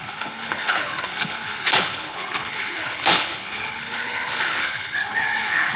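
Bamboo stems creaking and leaves rustling as a clump of bamboo is pulled down by hand, with two sharp cracks, about one and a half and three seconds in.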